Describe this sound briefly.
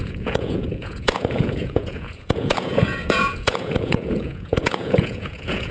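Shotgun firing a string of about a dozen sharp shots, some in quick pairs and threes with pauses between, mixed with the clang of steel targets being hit.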